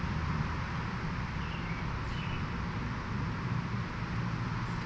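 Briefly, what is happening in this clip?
Town ambience: a steady low rumble of traffic, with a few short bird chirps now and then.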